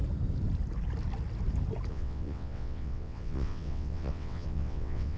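Wind buffeting the microphone, a steady low rumble, with a few faint clicks of fishing tackle being handled in the middle.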